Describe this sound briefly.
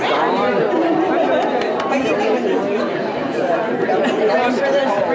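A congregation chatting and greeting one another, many voices talking over each other at once in a church sanctuary.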